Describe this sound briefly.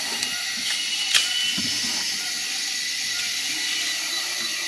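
Steady high-pitched droning of tropical forest insects. Three short sharp clicks or snaps cut through it.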